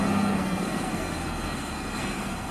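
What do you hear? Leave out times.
Old Mercedes-Benz diesel truck engines running as the trucks manoeuvre and move along the road, a steady diesel hum throughout.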